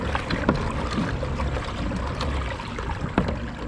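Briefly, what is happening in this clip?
Water lapping and trickling against a moving kayak's hull, with many small irregular splashes and taps over a steady low rumble.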